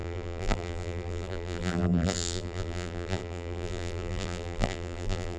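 A stack of 1984 Topps baseball cards being flipped through by hand, cardboard cards sliding off the pile one after another, with sharp clicks about half a second in and again near the end. A short voice is heard about one and a half seconds in.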